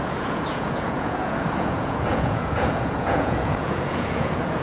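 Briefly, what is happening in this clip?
Steady outdoor rumble of distant vehicle traffic across the river, with a few faint, short, high chirps scattered through it.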